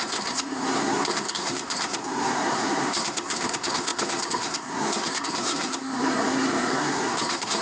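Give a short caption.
Electromechanical cipher teleprinter with code wheels running, its mechanism clattering in fast, rapid clicks.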